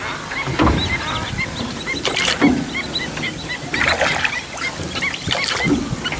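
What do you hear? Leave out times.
A flock of waterbirds calling: many short, high calls overlapping throughout.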